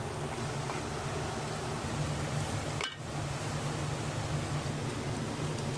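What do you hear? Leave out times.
Hot oil in a large deep-frying pan sizzling steadily as battered pieces fry, with a few sharp clicks on top.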